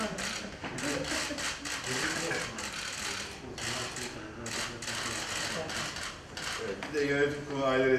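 Camera shutters clicking in rapid, irregular bursts as a group poses for photographs, over a murmur of voices in the room.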